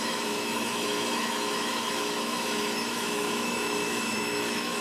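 Table saw running steadily: an even whirring with a few steady hum tones, as a maple board is fed across the table.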